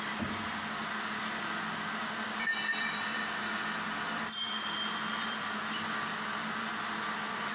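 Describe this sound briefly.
Automatic TIG welding rig running: a steady machine hum with hiss.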